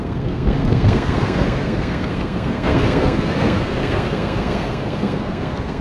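Wind buffeting the microphone: a steady rushing noise that gusts louder about a second in and again about three seconds in.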